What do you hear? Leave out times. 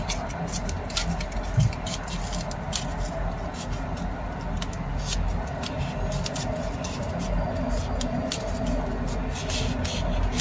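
Origami paper crinkling and creasing between the fingers as a paper crane is folded and shaped: a scatter of small, crisp paper clicks and rustles over a steady low background hum.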